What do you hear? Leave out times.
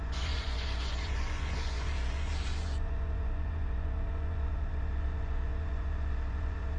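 Septic pumping truck's engine and vacuum pump running steadily, pumping grease out of a sewer pit.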